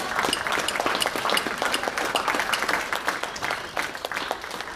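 Audience applauding, many hands clapping at once, the clapping thinning out and fading over the last couple of seconds.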